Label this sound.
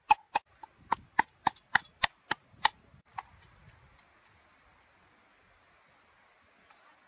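knocking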